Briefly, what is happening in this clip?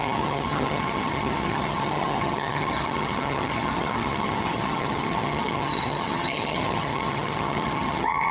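Steady noise of a large hall with faint high squeaks through it.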